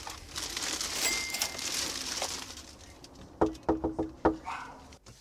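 Plastic grocery bags rustling and crinkling as they are set down on a doorstep, for about three seconds. About three and a half seconds in comes a quick run of short pitched chirps.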